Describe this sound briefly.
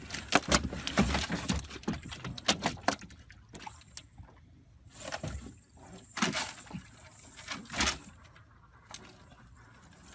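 Large catfish thrashing and slapping on the wet floor of a small boat, tangled in a cast net, with water splashing and dripping from the mesh.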